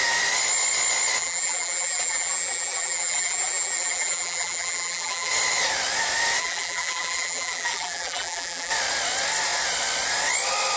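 DeWalt electric drill running slowly, boring through half-inch steel with a black-oxide bit under heavy hand pressure. It makes a steady whine whose pitch sags about halfway through and wavers near the end as the load on the bit changes.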